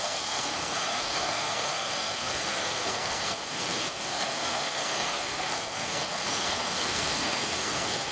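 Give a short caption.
Tenya Cut 50 air plasma cutter cutting metal: the arc and compressed air blowing through the torch make a loud, steady hiss that starts abruptly.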